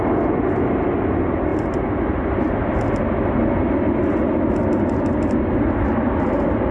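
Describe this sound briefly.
Jet engines of a heavy Boeing cargo plane at takeoff power: a loud, steady jet roar with faint, slowly shifting tones in it.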